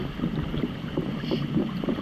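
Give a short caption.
Water swishing and sloshing around legs wading through a flowing river, over the steady rush of the current.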